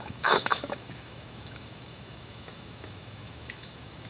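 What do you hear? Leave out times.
A few small handling clicks.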